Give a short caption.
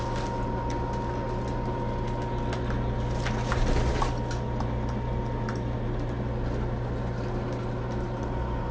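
Cockatiels bathing in shallow water dishes: soft splashing and feather fluttering, with a few brief louder splashes, over a steady low hum.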